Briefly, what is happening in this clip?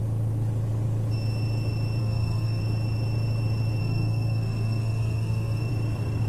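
BMW E90 climate-control blower fan running over a steady low engine hum.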